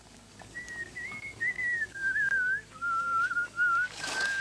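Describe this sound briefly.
A whistled tune in short wavering phrases, drifting slowly down in pitch.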